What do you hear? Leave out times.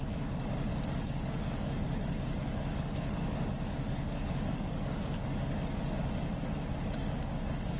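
Diesel locomotive engine idling: a steady low hum.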